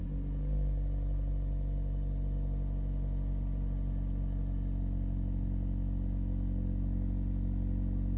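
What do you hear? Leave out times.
Mazda 6 with a MagnaFlow cat-back exhaust cold-starting.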